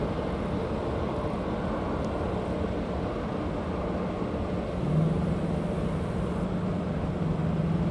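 Jet airliner engines, a steady low rumble with a low hum that rises slightly in pitch and grows a little louder about four and a half seconds in.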